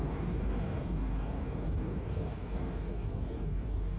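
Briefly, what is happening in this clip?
A TTC Line 2 subway train running at speed, heard from inside the car: a steady rumble of wheels on rails.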